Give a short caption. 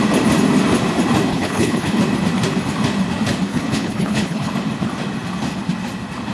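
Locomotive-hauled passenger coaches rolling past, wheels clacking over the rail joints. The sound fades steadily as the train draws away.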